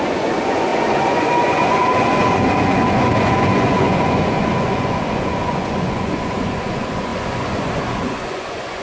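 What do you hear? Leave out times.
Newag Impuls ED78 electric multiple unit pulling out and drawing away, its traction motors giving a steady whine over the rumble of the wheels.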